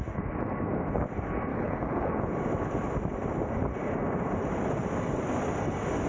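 Wind buffeting the microphone over the steady running noise of aircraft engines.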